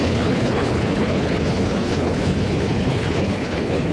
Wind at Ocean shore.
This is the sound of wind at the ocean shore. Recorded in stereo with a Sony PCM-D100.
ocean, Sony-PCM-D100, wind, seaside, beach, wave, coast, water, field-recording, coastal, shore, sea, surf, windy